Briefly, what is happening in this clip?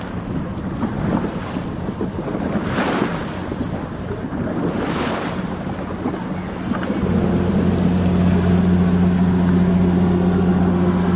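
Wind buffeting the microphone over the sound of the sea.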